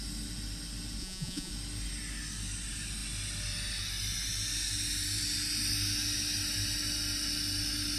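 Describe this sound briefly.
ATC CNC woodworking router running.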